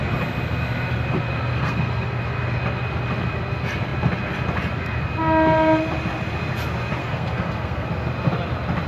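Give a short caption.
The passenger coaches of a Bangladesh Railway commuter train roll past on the track, a steady running noise of wheels on rails.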